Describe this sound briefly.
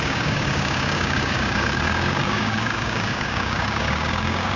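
Tractor engines idling and running at low speed, their low beat shifting in pitch several times.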